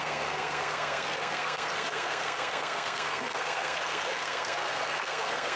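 Steady rush of flowing river water, even and unbroken, with a faint steady low hum beneath it.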